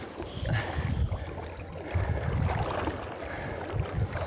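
Shallow river water splashing and rippling as a person wades through it, with wind buffeting the microphone and a sharp thump about a second in.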